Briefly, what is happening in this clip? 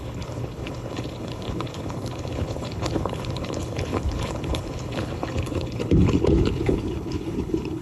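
Sugar syrup with sliced sweet potatoes bubbling in a covered pot, growing louder as it comes up to a rolling boil.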